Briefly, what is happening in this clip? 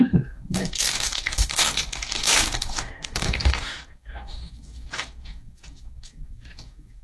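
Trading cards and foil card packs being handled on a table.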